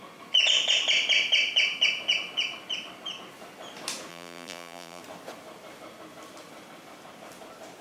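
A bird calling in a rapid series of shrill notes, about five a second, that slow and fade away over about three seconds, followed by a single faint click.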